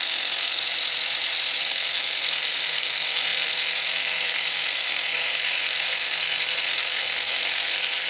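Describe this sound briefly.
Small electric drive motor of an RC car conversion spinning a 3D-printed plastic gearbox and rear axle.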